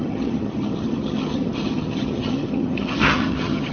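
Small radish seeds sprinkled by hand onto a tray of moist soil, a faint scattered patter of light ticks and rustles, with a brief louder hiss about three seconds in.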